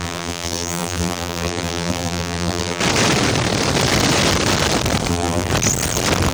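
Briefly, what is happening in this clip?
Wind buffeting a phone's microphone on a moving motorcycle, with the bike's running and road noise underneath.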